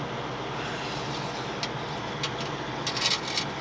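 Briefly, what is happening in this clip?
Steady drone of machinery running nearby.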